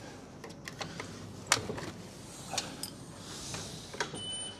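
Clicks and knocks of a New Holland T7 tractor's bonnet being unlatched and swung open, the sharpest a little under two seconds in, with a brief hiss later on.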